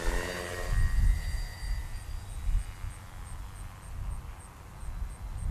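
Electric motor and propeller of an RC solar flying wing running as the plane is hand-launched. Its hum fades within the first second and a higher whine dies away over the next couple of seconds as the plane climbs off. A gusty low rumble of wind on the microphone runs throughout.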